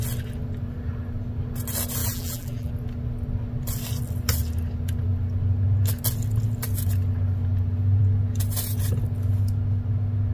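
Soldering iron running solder along a copper-foiled glass seam, the flux sizzling in short hisses every second or two, over a steady low hum.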